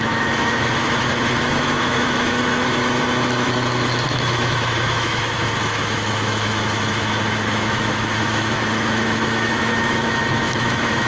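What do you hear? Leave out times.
Motorcycle engine running steadily while riding along, with wind and road noise.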